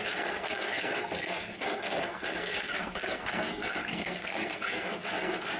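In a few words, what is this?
stirring ladle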